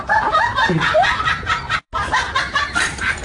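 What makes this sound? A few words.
laughter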